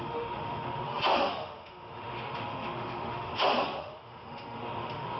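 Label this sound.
rifle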